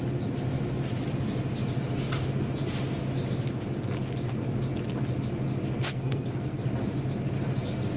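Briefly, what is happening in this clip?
Steady hum of a convenience store's ventilation and refrigeration equipment, with a few scattered sharp clicks.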